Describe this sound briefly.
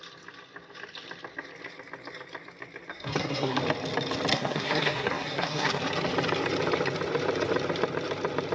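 Belt-driven metal meat grinder running and crushing hard orange candy through its plate: a steady machine drone thick with crackling and crunching.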